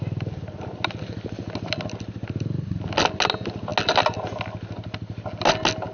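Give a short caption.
Single-cylinder dirt bike engine idling with a steady fast pulse.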